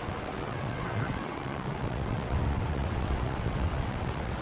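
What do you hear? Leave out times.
Ocean surf breaking and washing up the beach, a steady rush.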